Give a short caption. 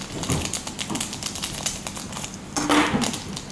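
Foil trading-card pack wrapper crinkling and rustling as it is handled and the cards are pulled out.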